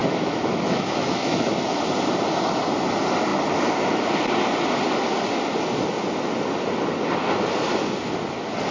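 Ocean surf breaking and washing in, a steady rush of water, with wind buffeting the camcorder microphone.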